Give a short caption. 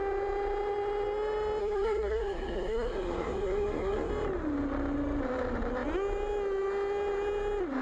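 Small nitro engine of an HPI Savage XL RC monster truck, heard up close from on board, running at high revs under throttle.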